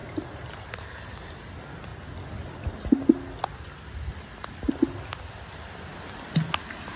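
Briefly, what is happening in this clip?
Water gurgling and dripping in irregular short low plops, with scattered light ticks over a faint hiss.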